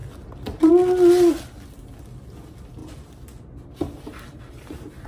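A short, steady vocal tone of under a second, about a second in, with a soft rustle of the paper wrapping on a rolled diamond-painting canvas. A small tap follows near four seconds.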